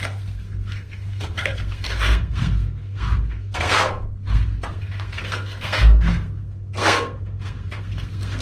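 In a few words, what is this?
plastering trowel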